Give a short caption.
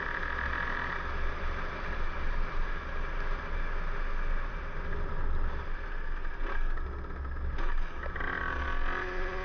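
Kundo KRD 70 moped's 70cc two-stroke engine running hard through its new exhaust while riding.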